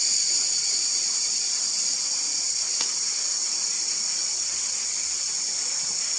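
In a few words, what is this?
gerygone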